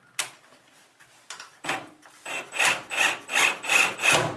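A single sharp click, then quick back-and-forth rubbing or scraping strokes, about three a second, beginning about two seconds in.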